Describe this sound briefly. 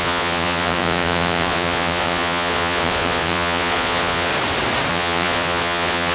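Steady heavy rain falling on water.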